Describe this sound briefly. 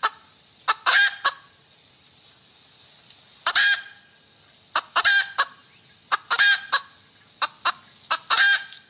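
Hen cackling over and over: loud, sharp calls in quick runs of several at a time, with short pauses between the runs.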